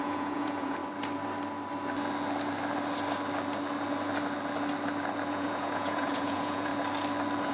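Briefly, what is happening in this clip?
Mutton broth boiling in an aluminium pressure cooker as soaked basmati rice is tipped in.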